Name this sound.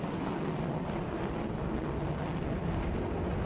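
jet bomber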